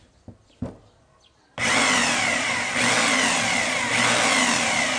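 Corded electric drill motor started abruptly about two seconds in and run hard for about four seconds, its whine sagging in pitch and picking back up twice, then winding down as the trigger is released.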